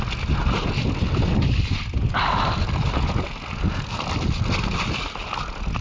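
Mondraker Chaser e-mountain bike being ridden over a dirt trail. It gives a steady low rumble of tyres and wind on the microphone, broken by frequent small knocks and rattles, with a brief higher-pitched sound about two and a half seconds in.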